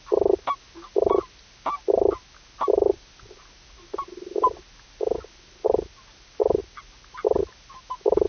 (HYDRO) Single frog vocalizations in a pond
It's mating season and there are lots of frogs in this pond. Managed to isolate one frog croaking, with several others squeaking in the background.
Stereo recording made with JrF d-series hydrophones into a Tascam DR-100mkiii thru Hosa MIT-129 Hi-Z adapter.
croak, field-recording, frogs, frog, pond